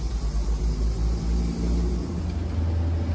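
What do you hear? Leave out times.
Diesel engine of a local railcar train running with a loud, deep, steady drone.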